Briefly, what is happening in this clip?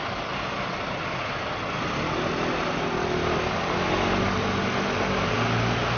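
Diesel engine of a Mercedes-Benz Atego fire engine running at low speed as it manoeuvres, without siren, over street traffic noise.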